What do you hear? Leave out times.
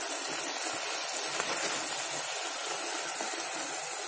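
Rice, bottle gourd and cowpeas in masala sizzling steadily in a pressure cooker pot as they are sautéed.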